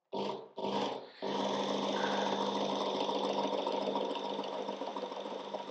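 Work Sharp Ken Onion Edition electric belt sharpener with its blade grinding attachment: the motor and belt start in two short bursts, then run steadily with a constant hum, gradually getting quieter over the last few seconds.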